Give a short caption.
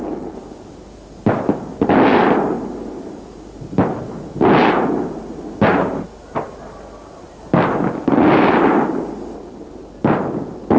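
Traditional Maltese aerial firework shells bursting overhead in quick succession.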